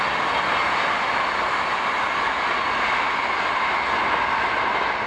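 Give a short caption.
Benelux passenger train hauled by a Bombardier TRAXX electric locomotive (NMBS Class 28) running past on the track and going away.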